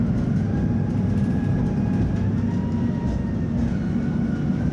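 Tatra T3 tram running, with a steady low rumble of wheels and car body and a faint whine that rises slowly and drops back near the end.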